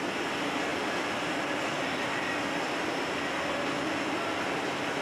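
Steady roar of a glassblowing studio's gas-fired glory holes, furnaces and bench torches, with the exhaust ventilation running; it swells slightly just after the start.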